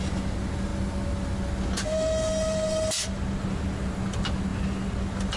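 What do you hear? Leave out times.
Steady running rumble and hum of a ChS200 electric locomotive rolling slowly at about 30 km/h, heard inside its cab.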